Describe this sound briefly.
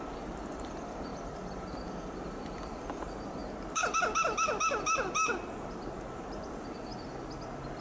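Western gray squirrel giving alarm calls.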